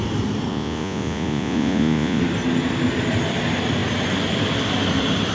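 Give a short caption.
Passenger train of InterCity coaches hauled by an EP09 electric locomotive rolling past on the rails with a continuous rumble.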